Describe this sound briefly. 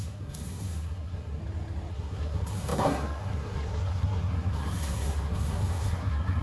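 1995 Ford Bronco's 5.0L V8 running through a dual exhaust with a Flowmaster Super 10 muffler and flat tips. It idles with a deep, steady rumble that grows louder.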